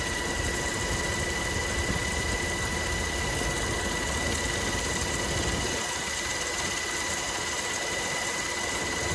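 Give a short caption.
Steady drone of an aircraft's engines heard from inside the aircraft, with a constant high whine over a deep rumble.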